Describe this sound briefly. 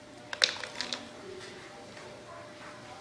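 Handling noises on a homemade plywood dog feeder.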